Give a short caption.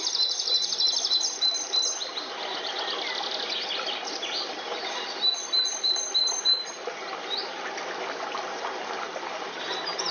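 Dawn chorus: several songbirds singing short repeated phrases and trills, one after another, over the steady rushing of a shallow stream at a ford.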